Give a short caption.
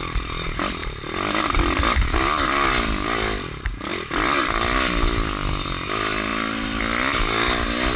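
Pit bike's 150 cc single-cylinder four-stroke engine being ridden hard, its pitch rising and falling over and over as the throttle is opened and shut through the corners, heard from a helmet-mounted camera.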